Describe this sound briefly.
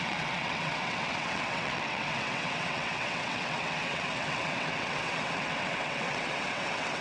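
Airbus A320's twin jet engines running at low taxi thrust: a steady high whine over a rushing hiss as the airliner taxis in to its gate.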